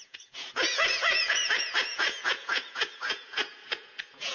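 A person laughing in a quick run of short, high-pitched bursts, beginning about a second in and trailing off near the end.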